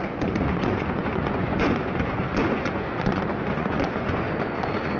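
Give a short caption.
Many fireworks going off at once, a dense unbroken crackle of bangs with louder single bangs scattered irregularly throughout.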